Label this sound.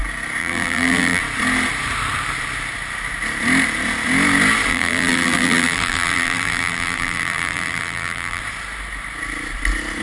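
vehicle engine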